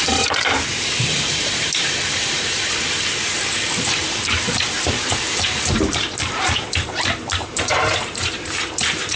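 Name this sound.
food preparation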